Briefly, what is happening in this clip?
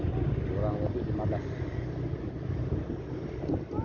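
An engine runs steadily, with wind buffeting the microphone.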